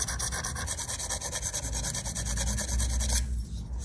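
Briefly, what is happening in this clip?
Quick, even back-and-forth rubbing strokes of a small file or abrasive stick across a small brass part held in a bench vise.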